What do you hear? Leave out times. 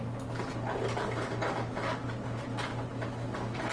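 Colouring strokes on paper: short, irregular scratchy strokes, about nine of them.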